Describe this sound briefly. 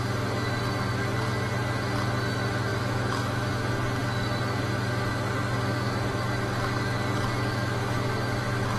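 Steady low electrical hum with faint even hiss: the background noise of a home recording setup with nothing else going on.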